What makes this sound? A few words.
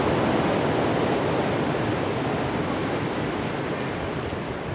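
surf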